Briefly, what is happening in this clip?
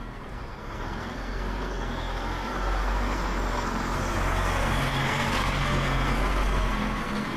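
Truck engine sound.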